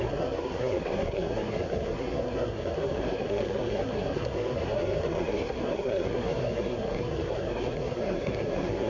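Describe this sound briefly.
Ultralight trike's engine and pusher propeller running steadily in cruising flight: an even drone with a steady hum, mixed with rushing wind.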